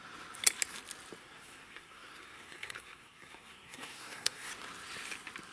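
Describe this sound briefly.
Metal clinking and scraping of a steel jaw trap being handled as a caught sable is taken out.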